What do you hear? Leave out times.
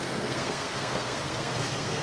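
Contender center-console boat's outboard engines running at speed, with a steady low hum under the rush of water and spray from the hull and wake.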